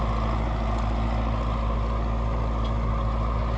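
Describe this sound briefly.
Farm tractor's diesel engine running steadily under load while pulling a sowing implement across a field.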